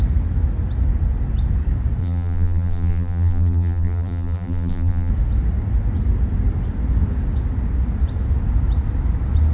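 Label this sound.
bird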